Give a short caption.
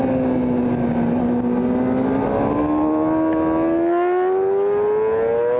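Sport motorcycle engine heard from onboard at speed, its note rising and falling with throttle and speed.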